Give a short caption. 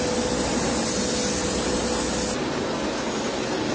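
Plywood factory machinery running with a steady hum and noise. A different machine follows.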